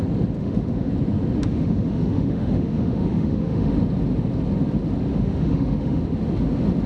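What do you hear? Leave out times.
Airbus A320neo cabin noise during the climb after takeoff: the steady rumble of the engines and the airflow, heard from inside the cabin beside the wing. A faint, steady, higher hum runs through it.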